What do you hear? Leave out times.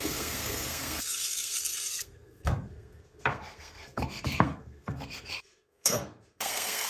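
Kitchen work sounds in quick succession: water running in several stretches of steady hiss, with knocks and scrapes of pots and utensils between them.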